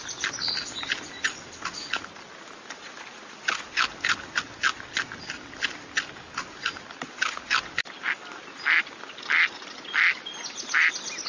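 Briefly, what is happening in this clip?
Soft irregular clicking.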